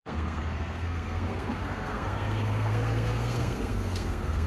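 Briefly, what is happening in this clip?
Busy city street traffic.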